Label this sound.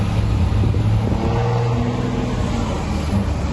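truck engine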